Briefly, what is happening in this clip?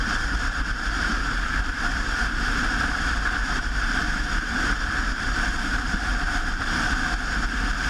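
Steady rushing noise of riding along on a bicycle: wind on the microphone mixed with tyre and road noise, with no distinct events.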